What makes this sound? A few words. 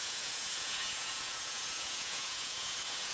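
band saw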